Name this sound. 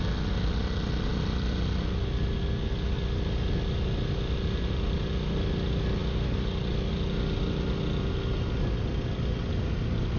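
motorcycle engine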